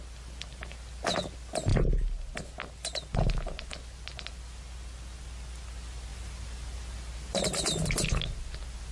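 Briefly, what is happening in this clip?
Recording from a listening device in the ground.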